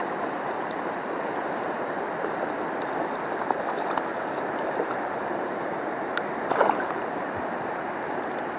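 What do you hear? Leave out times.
Steady rush of a river running over nearby rapids, with a few brief knocks.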